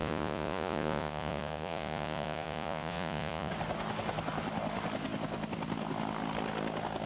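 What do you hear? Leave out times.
Military turbine helicopter running close by: a steady low engine and rotor drone.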